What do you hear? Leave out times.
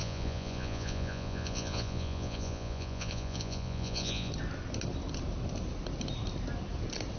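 Wood campfire crackling, with scattered sharp pops over a steady low rumble.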